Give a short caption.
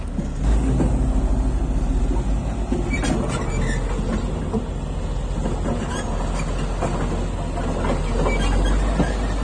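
Caterpillar 120K motor grader's diesel engine running steadily under load as its blade scrapes and pushes soil and gravel.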